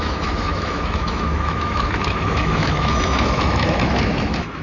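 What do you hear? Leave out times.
Motorised Lego train running along plastic Lego track: a steady electric-motor whine and hum with light, irregular clicking of the wheels over the track.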